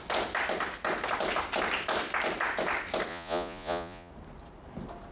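Audience applauding, many hands clapping steadily for about four seconds, then thinning out and dying away.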